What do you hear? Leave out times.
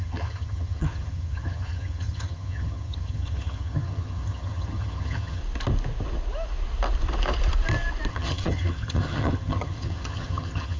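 Plastic kayak being worked with a paddle through a shallow, snag-filled creek: water sloshing and small scrapes and clicks over a low rumble on the bow camera's mic.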